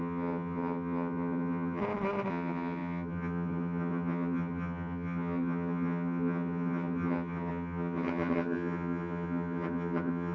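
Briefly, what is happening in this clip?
Mk1 Toyota MR2 race car's engine heard from inside the cabin, pulling at full throttle.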